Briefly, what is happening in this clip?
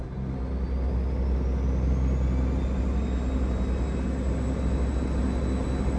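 Peterbilt 379's diesel engine and road noise heard from inside the cab while cruising, a steady engine drone.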